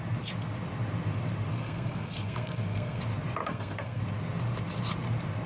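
Masking tape being pulled off its roll and torn, in short scattered crackles and clicks, then pressed down onto paper. A steady low hum runs underneath.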